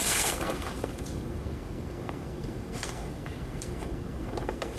180916 Water gun squirts
Outside, noisy, a few squirts from a water gun.
water, squirt, gun